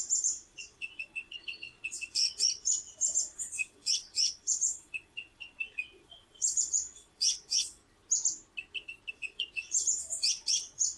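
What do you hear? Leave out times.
Male Van Hasselt's sunbird (kolibri ninja) singing: rapid runs of high-pitched chirps and twittering phrases.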